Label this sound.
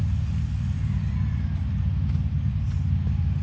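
engine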